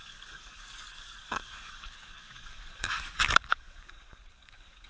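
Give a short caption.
Four-wheel drive pushing through a flooded creek, heard from inside the cab: the engine running low under the wash of water.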